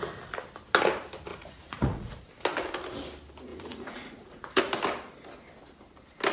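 Hollow plastic Easter eggs clacking as they are picked up off a wooden floor and dropped into a basket: about eight separate knocks, irregularly spaced.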